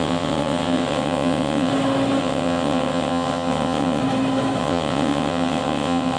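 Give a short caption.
Tractor diesel engine running under load, driving a forage harvester that chops standing maize and blows the chopped silage through its spout. It makes a loud, steady drone with one strong unchanging hum.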